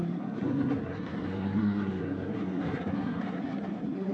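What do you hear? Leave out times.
Small side-by-side buggy's engine running as it drives over a leaf-covered dirt track.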